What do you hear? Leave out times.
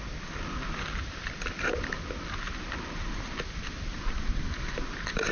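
Dry leaf litter rustling and crackling under a gloved hand as chanterelle mushrooms are picked from the forest floor, in irregular short crackles and clicks.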